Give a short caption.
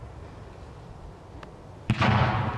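A 45mm gold willow tail firework candle firing.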